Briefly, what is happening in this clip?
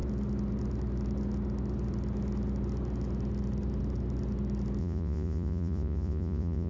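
Car driving at steady highway speed: an even low rumble of road noise under a constant engine hum.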